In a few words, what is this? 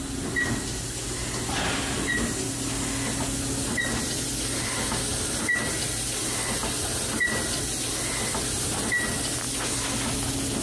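factory machinery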